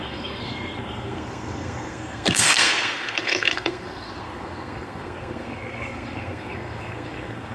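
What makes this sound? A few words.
rifle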